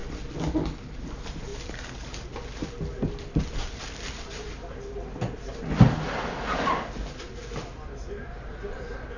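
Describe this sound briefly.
Plastic shrink-wrap being torn and peeled off a cardboard trading-card box, with crinkling and rustling and scattered clicks of handling.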